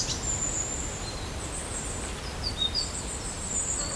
This recording was made using a Zoom H4N, in the woodlands at Embercombe. A fallow deer can be heard 'barking' and moving through the undergrowth. Embercombe is one of the core rewilding sites in Devon Wildland, as well managing the land for nature it is a retreat centre. This recording is part of a series of recordings that will be taken across the landscape, Devon Wildland, to highlight the soundscape that wildlife experience and highlight any potential soundscape barriers that may effect connectivity for wildlife.
England, United Kingdom, 21 July 2022